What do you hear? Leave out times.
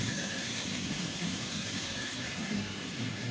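An automated pipe-welding machine running a MIG arc around a pipe's circumferential seam, throwing spatter: a loud, steady machine noise with arc hiss, unbroken throughout.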